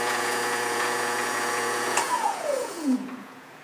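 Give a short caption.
Benchtop lathe running with a steady motor whine.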